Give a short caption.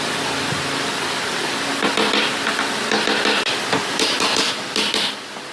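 Wooden mallet knocking a pine top rail down onto the frame's uprights to seat the joints.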